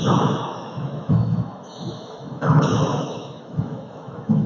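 Indistinct men's voices in an enclosed handball court, with a thud about two and a half seconds in.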